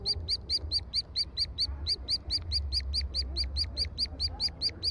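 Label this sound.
woodpecker chick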